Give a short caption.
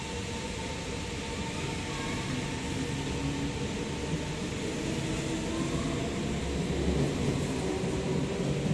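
SMRT C151 metro train pulling out along the platform and picking up speed: a steady rumble of wheels on rail, with a motor whine that rises slowly in pitch.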